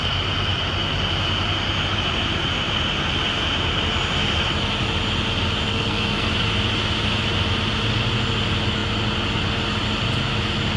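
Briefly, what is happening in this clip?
A large engine running steadily at one speed, with a steady hiss over it and no change for the whole stretch, typical of a fire engine running its pump to feed a charged hose line.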